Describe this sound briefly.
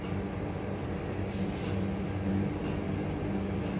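Steady low mechanical hum.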